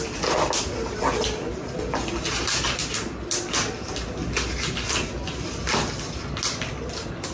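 Packaging wrap rustling and crinkling in short, irregular crackles as a coiled laptop charging cable is unwrapped.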